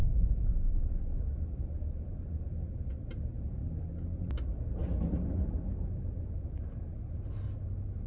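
Steady low rumble of a car idling, heard from inside the cabin, with a few faint clicks partway through.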